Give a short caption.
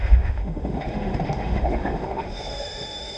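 A scuba diver breathing underwater through a regulator.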